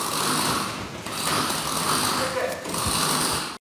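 Raspy, breathy hissing drawn out in a few long pulls that swell and dip. It cuts off suddenly near the end.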